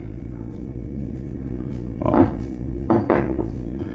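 Light metallic clinks and knocks from a metal ring handled against a wooden tabletop while a rope knot is tightened around it: one knock a little past two seconds in, then two quick clinks about a second later.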